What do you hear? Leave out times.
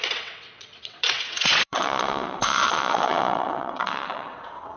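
Balls rolling and clattering down a wooden marble run.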